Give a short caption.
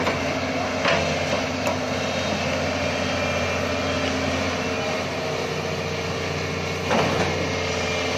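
Doosan crawler excavator's diesel engine running steadily, with a few sharp knocks scattered through.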